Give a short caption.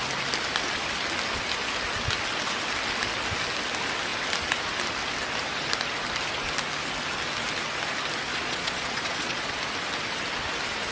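Steady rain on a surface: an even hiss with scattered ticks of single drops.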